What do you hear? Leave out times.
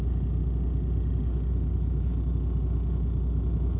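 Steady low rumble of a city bus's engine and running gear, heard from inside the passenger cabin.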